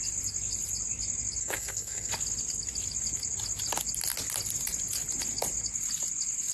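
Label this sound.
cricket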